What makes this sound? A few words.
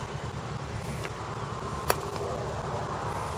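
engine, golf putter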